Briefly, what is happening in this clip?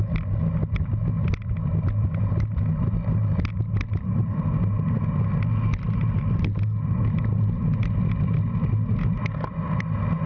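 Loud, steady low rumble of wind buffeting the microphone of a camera mounted on a road bike being ridden at race speed, with tyre and road noise and scattered short knocks.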